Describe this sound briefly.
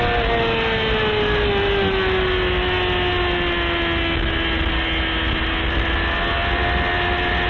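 600cc racing motorcycle engine running hard at high revs, its note slowly rising and falling with throttle through corners.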